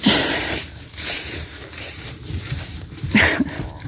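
Footsteps swishing through tall grass, with one sharper thump about three and a half seconds in.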